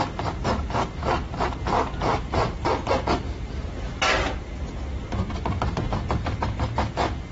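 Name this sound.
scissors on canvas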